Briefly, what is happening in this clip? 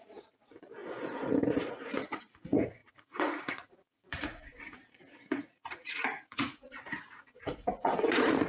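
Hands handling and opening trading card boxes.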